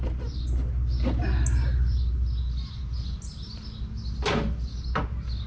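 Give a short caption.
Knocks and clunks of someone climbing a travel trailer's metal fold-out entry steps and moving at its doorway.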